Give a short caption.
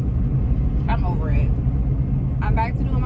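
Steady low rumble of a car heard from inside its cabin.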